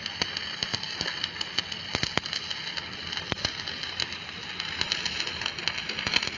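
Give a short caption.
Stick (shielded metal) arc welding on steel plate: the electrode's arc crackles and sputters steadily with many small pops.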